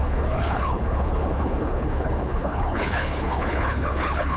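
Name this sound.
chicken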